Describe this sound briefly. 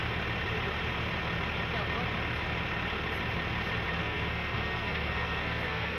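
Heavy rotator tow truck's diesel engine running at a steady idle while it drives the boom's hydraulics, slowly swinging a suspended loaded cement mixer; an even, unchanging engine note with faint steady tones above it.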